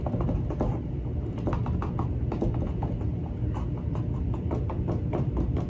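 Small irregular clicks and taps from a gloved hand and a plastic cup working thick acrylic paint along the edge of a canvas, over a low steady hum.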